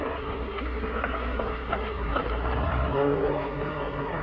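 Kia Sportage engine running at low revs, heard from inside the cabin; about three seconds in its note rises as it accelerates. Scattered short, sharp clicks and knocks.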